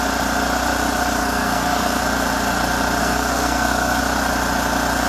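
Kipor KGE3000TI inverter generator engine running steadily at raised speed, smart throttle off, holding an even pitch. It runs smoothly, the sign that the carburetor cleanout cured its no-start.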